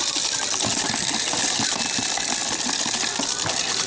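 Toy blender's blending noise from a Bright Starts Giggling Gourmet Rise 'n Dine Busy Cafe play set: a steady rattly whir, like a small motor running.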